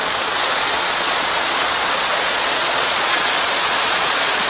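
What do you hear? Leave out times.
Steady rushing of flowing water: an even, unbroken hiss with no distinct splashes.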